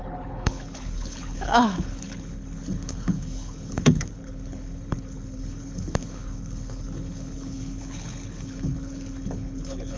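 Small boat's outboard motor idling steadily, with a few sharp knocks and a brief falling cry about two seconds in.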